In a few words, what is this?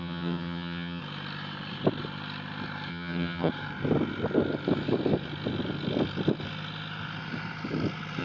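tractor engine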